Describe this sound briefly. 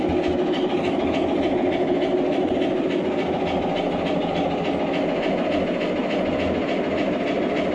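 G-scale model train running on its track, heard from aboard the moving train: a steady running noise of wheels and motor with rapid, even clicking over the rails.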